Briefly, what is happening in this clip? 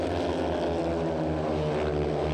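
Four speedway motorcycles racing, their 500cc single-cylinder methanol engines running loud and unbroken, the pitch rising and falling again and again as the riders open and shut the throttle between straights and turns.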